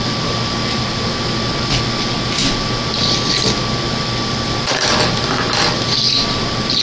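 A few sharp clicks and short rustles, the loudest about five seconds in, over a steady hiss with a faint high steady tone.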